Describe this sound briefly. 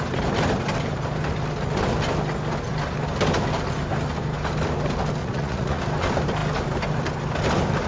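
Ride-on miniature train running along its track: a steady low engine hum under a rattling ride noise, with irregular sharp clicks and knocks of the wheels on the rails.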